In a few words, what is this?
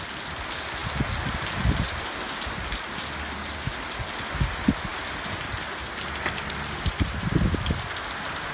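rain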